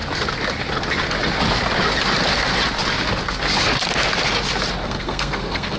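Off-road vehicle's engine running steadily at low revs as it crawls over a rocky dirt track, heard from inside the cab, with scattered short knocks and rattles.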